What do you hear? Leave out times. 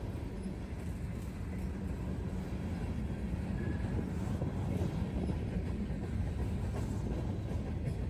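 Freight train cars rolling past at close range: a steady, loud rumble with the steel wheels clattering over the rails.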